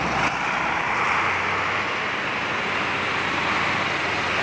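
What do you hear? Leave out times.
KAMAZ concrete mixer truck's diesel engine running steadily.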